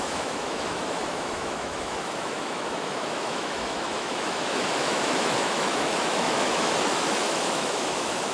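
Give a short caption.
Sea surf breaking on a sandy beach.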